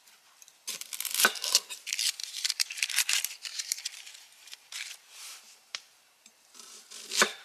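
Dry onion skin crackling and tearing as it is peeled off by hand for a few seconds. Then a large knife cuts through the onion onto a bamboo cutting board, with one sharp knock near the end.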